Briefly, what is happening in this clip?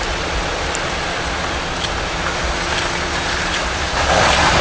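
INEOS Grenadier 4x4 driving slowly along a gravel track toward the microphone.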